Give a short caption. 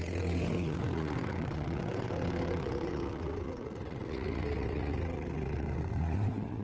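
Mahindra 575 DI XP Plus tractor's diesel engine running under load as it pulls a spring-tine cultivator through the soil.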